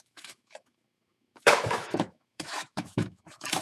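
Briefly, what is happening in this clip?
Boxes of baseball trading cards being opened and handled: cardboard and wrapping torn open, and packs knocked and set down. The sounds come in irregular bursts of rustling and knocks with short pauses between them.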